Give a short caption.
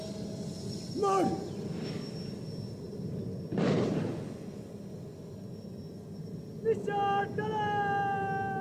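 Shouted parade-ground words of command, drawn out into long held calls that sag slightly in pitch.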